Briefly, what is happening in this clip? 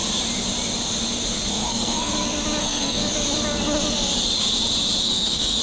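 Steady high-pitched chorus of insects.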